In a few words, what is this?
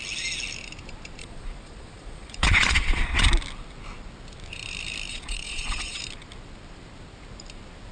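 fishing reel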